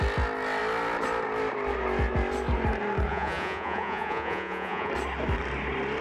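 Ford Transit van with a swapped BMW M60B40 V8 running hard at high revs while drifting in circles, its rear tyres squealing and skidding on tarmac, with the engine note wavering up and down.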